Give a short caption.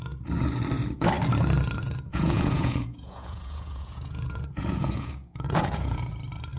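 Lion roaring.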